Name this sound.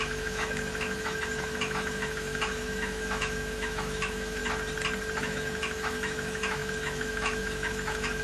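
toy steam engine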